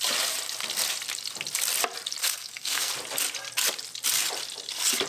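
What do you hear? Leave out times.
Food hitting hot oil in a frying pan.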